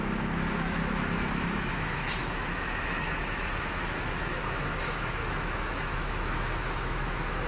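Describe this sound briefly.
A large intercity bus's diesel engine idling with a steady low hum, over street traffic.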